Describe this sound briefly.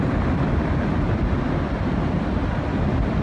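Steady road traffic noise: a low, uneven rumble with a hiss over it as vehicles drive past.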